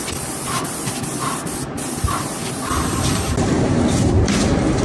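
Airless paint sprayer gun hissing steadily as it sprays paint. About three seconds in the sound changes, and near the end there is a single sharp click.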